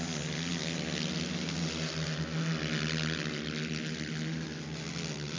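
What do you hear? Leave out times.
A pack of racing ATVs with engines revving and changing pitch as they power around a dirt track.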